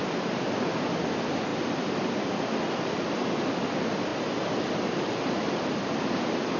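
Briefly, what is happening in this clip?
A tall waterfall and a rocky mountain stream cascading over boulders, rushing steadily in an even, unbroken hiss of falling water.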